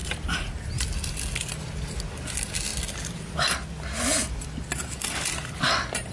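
Machete blade slicing pieces off a hand-held green fruit into a stone mortar: several short cutting strokes at uneven intervals, the loudest about three seconds in.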